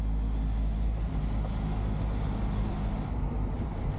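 Truck engine running while driving, heard from inside the cab, with a steady low drone and road noise. The deep engine note eases off about a second in and again after about three seconds.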